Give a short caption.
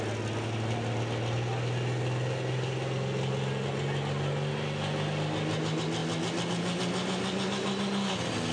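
Heavy super stock pulling tractor's turbocharged engine revving.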